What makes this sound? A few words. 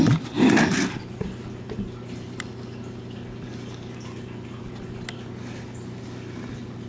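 hum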